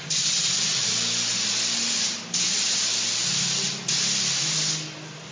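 A Sagola touch-up spray gun with a 1.0 mm tip spraying paint in three trigger pulls: a loud hiss that starts and stops sharply, about two seconds, then a second and a half, then one second.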